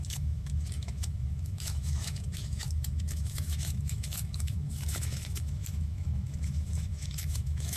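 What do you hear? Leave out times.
Stiff paper crinkling and crackling in small, irregular snaps as hands fold and shape a many-layered origami model, over a steady low hum.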